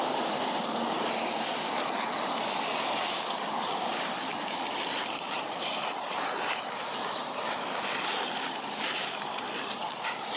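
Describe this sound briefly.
Steady rushing outdoor background noise, with scattered light crackles of dry leaf litter as macaques move over the forest floor.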